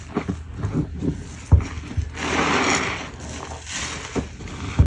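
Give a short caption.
A soaked foam sponge squeezed and wrung by hand in a sink of soapy, sudsy water: repeated wet squelches and sloshes.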